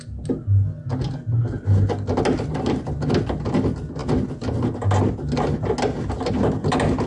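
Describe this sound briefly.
Hand screwdriver turning a screw into the window motor mount inside a steel truck door: a run of irregular small clicks and metal scrapes as the screw is started.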